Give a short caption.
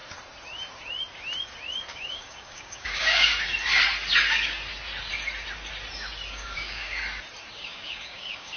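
Birds chirping and calling over a faint outdoor hiss.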